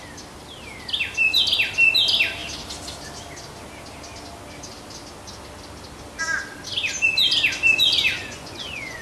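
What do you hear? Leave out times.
House wren singing.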